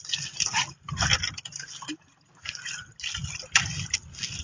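Sea water sloshing and splashing against a small wooden outrigger boat in uneven surges, with wind buffeting the microphone. The sound drops out briefly a little past the middle.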